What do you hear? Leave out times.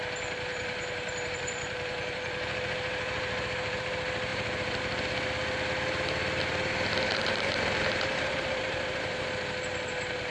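Motorcycle engine running steadily at low revs.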